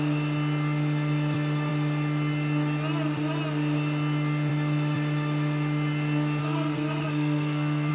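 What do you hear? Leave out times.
A steady low electrical-sounding hum with several even overtones.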